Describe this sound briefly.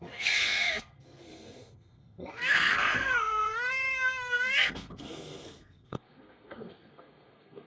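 Angry domestic cats caterwauling.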